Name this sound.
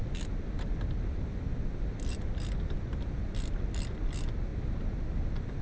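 ratchet wrench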